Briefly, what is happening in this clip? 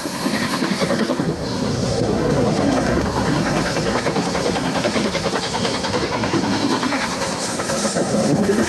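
Two steam locomotives double-heading a train, LMS Stanier 8F 2-8-0 No. 48151 leading Jubilee 4-6-0 No. 45690 Leander, working hard on the climb: steam exhaust and hiss grow steadily louder as the train approaches.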